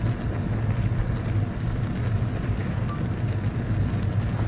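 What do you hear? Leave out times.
Pasta and vegetables simmering in broth in a stainless frying pan over a gas burner, a dense crackling bubble with a steady low hum underneath.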